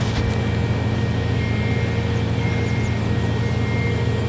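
Steady mechanical hum with several held tones, with a brief low thump right at the start.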